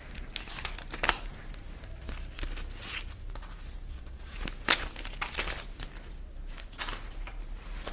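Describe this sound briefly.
Banknotes and a clear plastic zip pouch rustling and crinkling as cash is handled and put into the pouch, in many short crackles.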